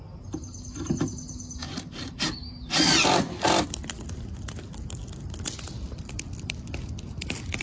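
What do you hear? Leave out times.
Cordless drill running in short bursts.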